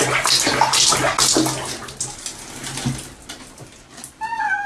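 Bathwater splashing and dripping in a plastic basin around a cat sitting in it, busy at first and thinning out after about two seconds. A brief falling call with overtones comes near the end.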